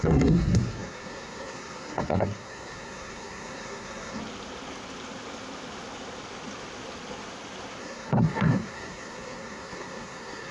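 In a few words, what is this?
potatoes in bowl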